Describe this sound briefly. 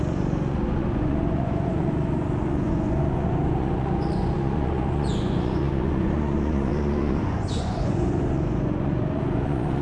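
Go-kart engine heard onboard.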